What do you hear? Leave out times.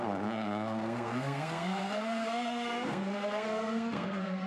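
Ford Puma Rally1 car's turbocharged four-cylinder engine under hard throttle, approaching and passing close.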